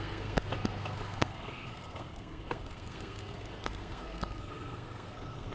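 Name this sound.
motorcycle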